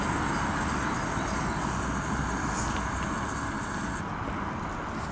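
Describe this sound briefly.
Road traffic going by.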